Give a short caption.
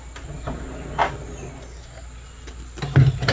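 Steady rain hiss with a few faint bird chirps.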